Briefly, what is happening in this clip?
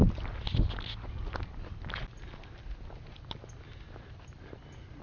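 Car driving slowly, its low road and engine rumble heard from inside the cabin.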